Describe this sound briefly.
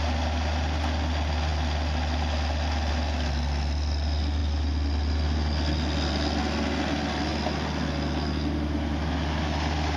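New Holland EC45 mini excavator's Mitsubishi four-cylinder diesel engine running steadily with a deep, even hum, shifting only slightly now and then.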